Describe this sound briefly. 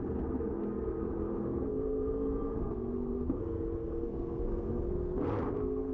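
Yamaha R1 sport bike's inline-four engine on the road.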